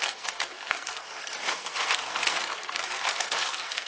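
Baking paper crinkling and rustling as it is peeled off the base of a baked meringue pavlova, a dense crackle that stops about three and a half seconds in.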